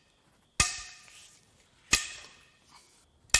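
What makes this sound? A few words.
impact wrench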